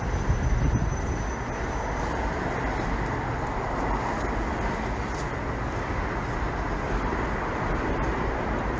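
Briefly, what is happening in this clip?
Steady city street ambience: a continuous rumble and rush of passing traffic.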